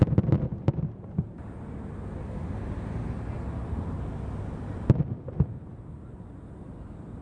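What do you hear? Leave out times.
Aerial fireworks shells bursting.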